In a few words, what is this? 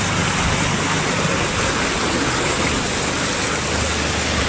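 ambient noise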